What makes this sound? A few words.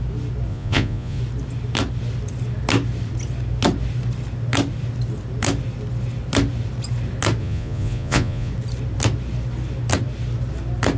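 clicks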